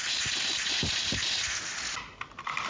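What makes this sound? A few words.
air blow gun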